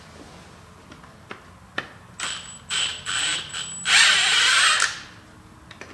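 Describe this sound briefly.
Cordless Milwaukee FUEL power tool on bolts on a boring mill head: light metal clicks and knocks of handling.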